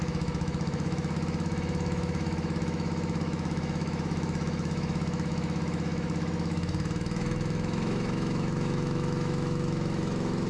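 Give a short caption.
Cub Cadet garden tractor's single-cylinder Kohler engine running steadily.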